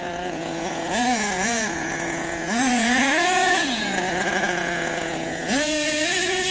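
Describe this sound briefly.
HPI Savage 25 radio-controlled truck's small two-stroke nitro engine revving up and down again and again as it is driven.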